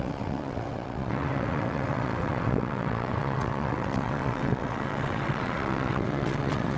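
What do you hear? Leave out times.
Road and traffic noise heard from a moving motor scooter in city traffic: a steady rush of wind and tyres, with the scooter's engine and passing motorbikes and cars.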